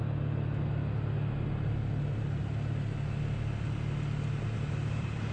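A motor vehicle's engine running steadily: a constant low drone with an even hiss over it.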